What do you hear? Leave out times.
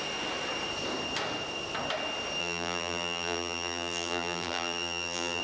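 Woodworking machine line running: a steady high whine at several pitches, under frequent clicks and knocks of wood and machine parts, with two short rushing noises.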